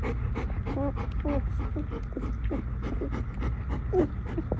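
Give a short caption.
German Shepherd mother dog panting steadily over her nursing newborn puppies.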